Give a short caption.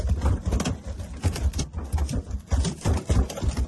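A freshly landed tuna thrashing on a boat deck, its tail beating fast against the deck in a dense run of knocks over a low rumble.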